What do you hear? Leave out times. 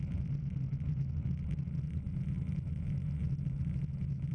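Steady, loud wind rumble on a camera microphone carried along at racing speed on a bicycle, with no breaks.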